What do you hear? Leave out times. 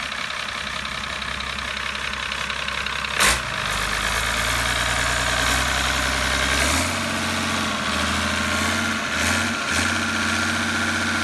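Yanmar 6LY2A-STP six-cylinder turbocharged marine diesel engine running on a test stand.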